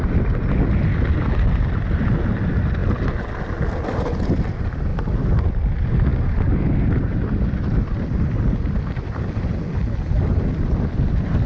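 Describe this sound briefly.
Mountain bike descending a rocky dirt trail heard from a rider-mounted action camera: wind buffeting the microphone over the rumble of the tyres on loose stone, with frequent clicks and knocks from the bike rattling over rocks.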